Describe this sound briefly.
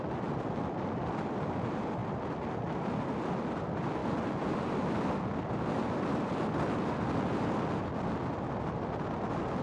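Wind buffeting the microphone: a steady rumbling rush.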